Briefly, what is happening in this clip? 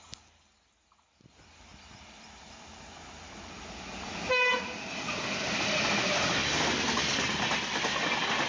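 An express train hauled by twin WDM-3D diesel locomotives passes close at speed.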